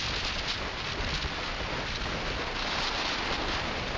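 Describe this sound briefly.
Wind buffeting the microphone of a camera on a moving scooter.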